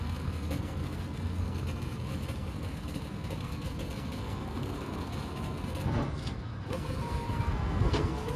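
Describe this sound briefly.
Steady low rumble of an idling truck engine with busy-road traffic around it, while a car hauler is being unloaded.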